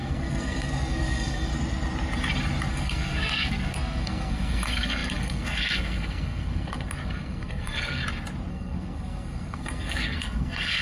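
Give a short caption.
Toy remote-control cement mixer truck driving: a steady low hum from its small motor, with scattered short clicks and rattles of plastic parts.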